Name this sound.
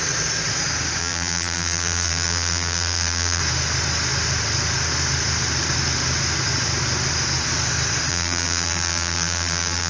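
refrigerant hiss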